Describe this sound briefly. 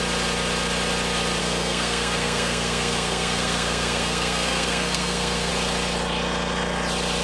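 Commercial lawn mower engine running steadily at high speed.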